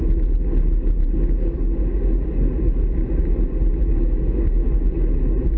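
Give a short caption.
Steady, loud wind noise on the microphone of an action camera mounted on a road bike's handlebars, mixed with the rumble of tyres on tarmac as the bike rides in a racing bunch.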